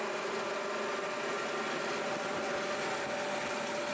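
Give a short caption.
Butfering 240 long-belt sander running steadily.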